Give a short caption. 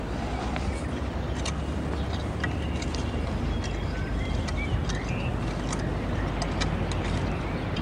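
Garden rake being worked through loose soil to level a flower border: faint, scattered scratches and taps of the tines over a steady low hum.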